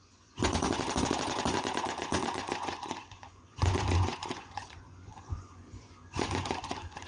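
Miniature four-stroke sideshaft hit-and-miss model gas engine, spark-ignited, flicked over by hand and firing in a fast run of sharp pops for about two and a half seconds before dying. Two shorter bursts of firing follow after further flicks of the flywheel.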